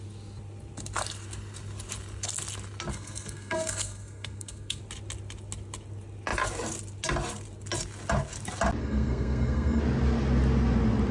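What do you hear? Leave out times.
A spatula stirring and scraping Brussels sprouts in a stainless steel frying pan, with a run of sharp clicks and knocks against the metal.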